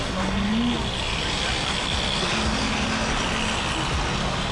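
Road traffic: motor vehicles passing, a steady rumble and hiss with an engine note that rises briefly about half a second in.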